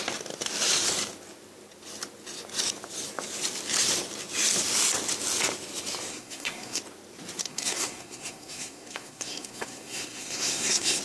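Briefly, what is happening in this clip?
Sheets of paper rustling and being handled, in irregular scratchy bursts.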